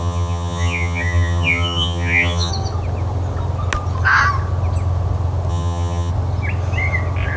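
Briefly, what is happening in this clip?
A fox barking.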